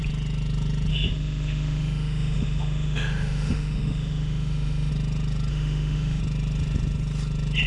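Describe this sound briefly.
An engine runs steadily, giving a continuous low drone, with a few faint knocks and brief high chirps over it.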